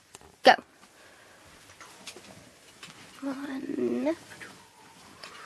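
A single sharp knock about half a second in, then a voice giving one short drawn-out call a little past the middle.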